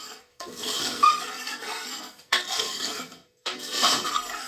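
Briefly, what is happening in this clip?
Metal ladle scraping and stirring against the inside of a pressure cooker pan as a thick mutton, onion and tomato masala is fried down. The stirring comes in several stretches broken by brief silences.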